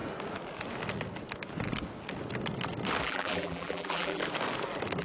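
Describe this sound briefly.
Dog sled running over snow behind a husky team: a continuous scraping rush of the runners on the snow, with frequent knocks and rattles from the sled, and wind on the microphone.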